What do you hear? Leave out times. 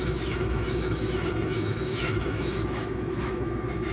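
Magnacut steel knife blade being stroked back and forth across a 1000-grit silicon carbide whetstone.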